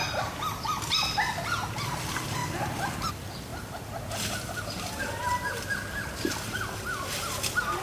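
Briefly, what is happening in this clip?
Puppies whimpering and whining: repeated high, wavering cries.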